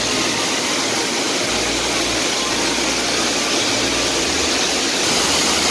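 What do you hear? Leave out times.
Khlong Lan waterfall crashing onto rocks.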